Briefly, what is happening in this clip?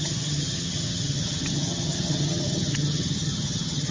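An engine running steadily, a low rapid throbbing pulse, with a steady high-pitched hiss above it.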